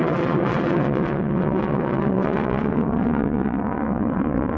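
Jet noise from the single Pratt & Whitney F135 turbofan of an F-35A Lightning II flying overhead, loud and steady. A ragged crackle rides on it for the first second or so, and then the high hiss eases off.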